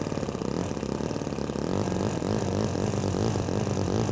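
Miniature FS-S100AT see-through four-stroke model engine starting up suddenly and then running steadily, with a fast, even patter of firing strokes and a pitch that wavers slightly.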